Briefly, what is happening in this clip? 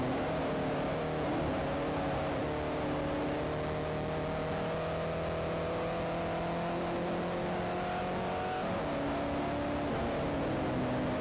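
Spec Racer Ford's four-cylinder engine running hard at racing speed, heard from on board.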